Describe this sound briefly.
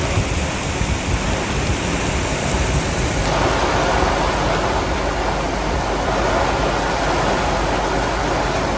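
Torrential rain and wind beating steadily on a car's roof and windscreen, heard from inside the car.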